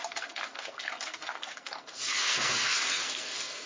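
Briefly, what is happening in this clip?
A run of quick clicks and taps from kitchen prep.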